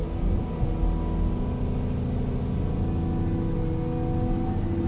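Caterpillar hydraulic excavator's diesel engine running steadily, heard from inside the cab as the operator works the boom, with several steady tones above the engine. One of the tones steps up in pitch about three and a half seconds in.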